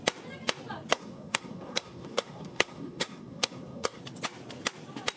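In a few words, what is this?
hammer on anvil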